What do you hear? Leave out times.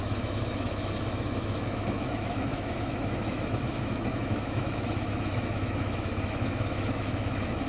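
Engine-driven portable rice thresher running steadily as bundles of rice stalks are fed into its drum, a constant mechanical drone.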